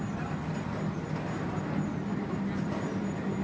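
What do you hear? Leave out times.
Fish weight-grader feeding system running: steady machine noise with a continuous low hum and a few faint clicks.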